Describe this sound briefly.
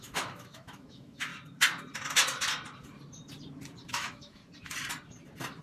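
Steel square-tube bed frame being handled and fitted together by hand.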